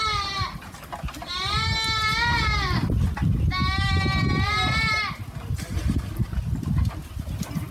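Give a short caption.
Goats bleating again and again, over a dozen wavering, quavering calls one after another, some overlapping.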